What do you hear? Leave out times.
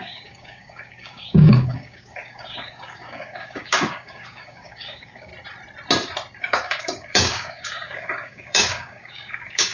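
Metal ladle stirring pieces of pork belly in an aluminium wok, clacking and scraping against the pan in a run of short sharp knocks. A single dull thump.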